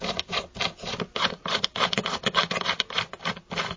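Small steel hex nut being spun by hand onto a machine screw's threads, with fingers rubbing against it: a quick, irregular run of small scratchy clicks and rubs.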